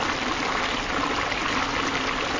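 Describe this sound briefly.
Niagara Falls rushing steadily, the river's rapids pouring over the brink in an even, unbroken roar of water.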